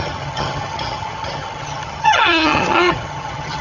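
A dog gives a single whine, just under a second long, about two seconds in; its pitch falls steeply as it goes.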